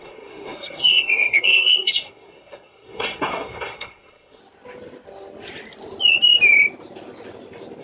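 Brown-chested jungle flycatcher singing two short phrases of clear whistled notes that step and slide downward, the first ending in a quick upward note. A brief rustling noise comes between the phrases.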